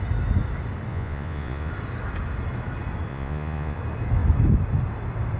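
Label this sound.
wind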